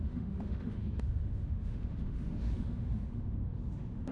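Steady low rumble inside a high-speed train carriage as the train runs, with a few light clicks and knocks. Near the end the rumble drops away and a steady hum comes in.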